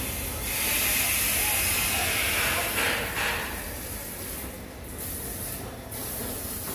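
Garden hose spraying, a steady hiss of the water jet splashing on wet stone paving. It is loudest for the first three seconds or so, then softer, dropping out briefly twice.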